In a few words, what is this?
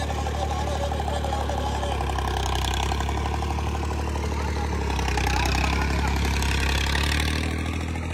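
tractor engine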